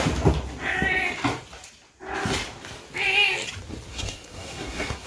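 Mother cat meowing twice, scolding her kittens, over the rustling and scrabbling of kittens playing in a nylon pop-up cat tunnel.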